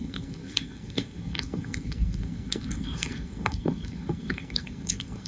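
Cat eating wet food from a plastic tray: faint, irregular chewing and lip-smacking clicks.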